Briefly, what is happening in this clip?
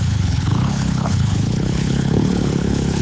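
Motorcycle engine of a motorized tricycle running steadily as it drives along a street, heard from inside the sidecar.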